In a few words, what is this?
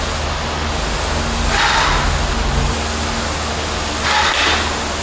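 breathing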